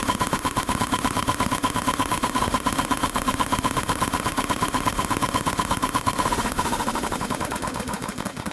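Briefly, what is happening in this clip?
RETROL HM01 four-stroke model petrol engine running at a fast, even beat.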